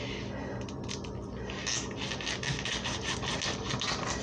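Serrated kitchen knife cutting through the plastic wrap of a whole raw chicken, with a quick run of short scratchy rasps starting about a second in.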